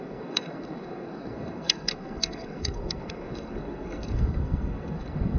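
Steady river flow, with a scatter of light metallic clicks and clinks from handling fishing gear (spinning rod and reel, aluminium landing net). Low bumping and rumbling from handling near the end.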